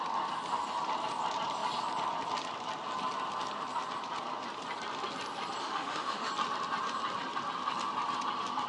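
OO gauge model freight wagons rolling past on track, their wheels clicking over the rail joints in a steady clickety-clack. Behind it, the Class 47's diesel sound from its decoder speaker carries on as the locomotive moves away.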